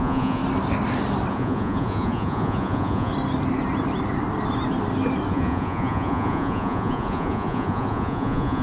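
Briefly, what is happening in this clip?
Birds chirping and calling over a steady outdoor hiss, with a faint steady low hum underneath.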